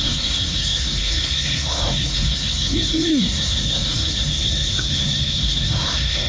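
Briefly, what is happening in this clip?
Steady, high-pitched chorus of insects trilling.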